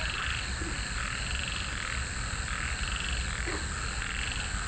桃米紙教堂, 桃米里桃米巷 - Frogs chirping
Frogs chirping, Traffic Sound
Nantou County, Puli Township, 桃米巷52-12號, 18 April